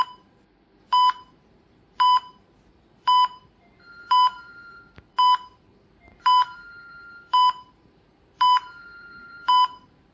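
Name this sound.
patient monitor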